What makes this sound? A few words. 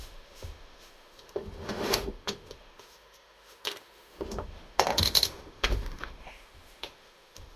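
air rush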